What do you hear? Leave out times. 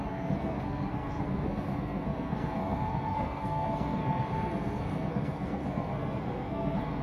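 Onboard an SMRT C151A (Kawasaki–Sifang) metro train running on elevated track: steady rumble of wheels on rail.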